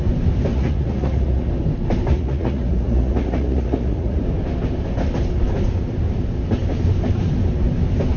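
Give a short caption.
Passenger train running along the track, heard from inside the carriage: a steady low rumble of wheels and car body, with scattered clicks and knocks from the rails.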